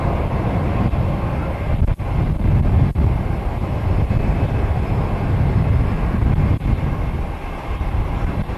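Wind buffeting the microphone over a steady rumble of jet aircraft engines, the level rising and falling with the gusts.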